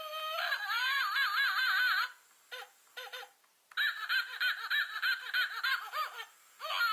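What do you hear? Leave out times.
Talking baby monkey plush toy giggling and laughing in a recorded baby voice through its small built-in speaker. It comes in about five bursts with short pauses between them, and it sounds thin, with no bass.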